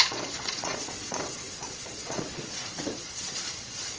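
Jet jointer knives held in a sharpening jig, rubbed back and forth on wet 20-micron 3M micron-graded abrasive film: a series of soft scraping strokes, with a sharp click about a quarter second in.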